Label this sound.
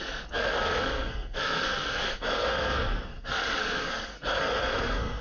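breathing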